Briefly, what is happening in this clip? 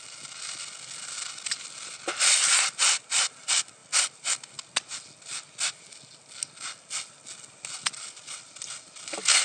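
Campfire cooking pots sizzling with a steady hiss and faint ringing tones as the water heats and steams.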